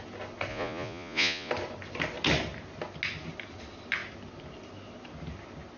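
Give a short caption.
Corrugated plastic washing-machine drain hoses being handled and pushed together: irregular sharp plastic clicks and knocks, a few louder ones, with faint rubbing in between.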